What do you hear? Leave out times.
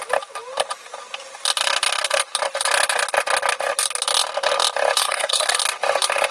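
Kitchen knife rapidly chopping cabbage fine on a wooden cutting board: quick, dense knocks with a crunch, broken by a few short pauses.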